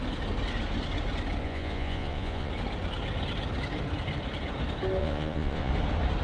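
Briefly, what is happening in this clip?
Sulzer-engined Class 47 diesel locomotive running as it moves slowly past, a steady loud engine rumble.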